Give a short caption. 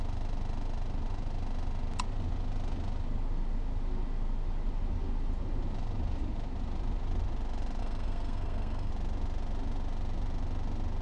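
Car engine running with a steady low rumble during a driving-test manoeuvre.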